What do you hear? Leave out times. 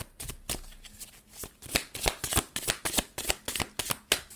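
A deck of tarot cards being shuffled by hand.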